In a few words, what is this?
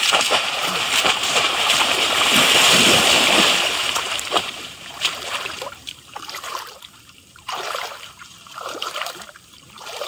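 water splashing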